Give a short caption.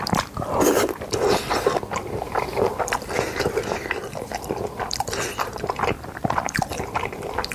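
Close-miked chewing of spicy boneless chicken feet and Chinese glass noodles: a steady run of wet, sticky mouth clicks and smacks.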